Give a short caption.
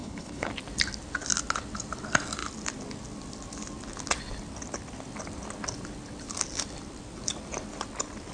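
Close mouth sounds of someone biting and chewing grilled shashlik meat held on the bone, with many scattered sharp clicks and crunches.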